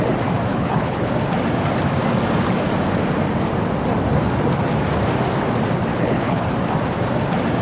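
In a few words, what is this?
sea waves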